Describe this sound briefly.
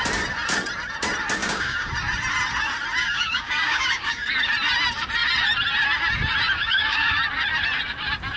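A large flock of wild geese honking in a dense, continuous chorus.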